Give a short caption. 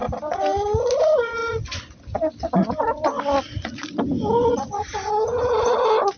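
A flock of brown laying hens clucking.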